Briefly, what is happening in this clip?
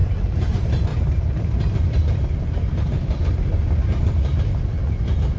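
A long freight train of empty potash covered hopper cars rolling past close by: a steady heavy rumble with a quick rhythm of wheels clacking over the rails.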